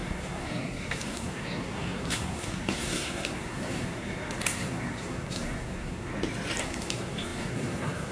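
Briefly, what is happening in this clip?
A person eating rice and curry by hand: wet chewing and mouth clicks, with fingers squishing and mixing rice on a steel plate, coming as irregular short clicks. A steady low hum runs underneath.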